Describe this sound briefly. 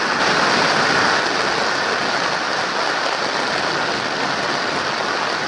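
Microlight trike in cruising flight.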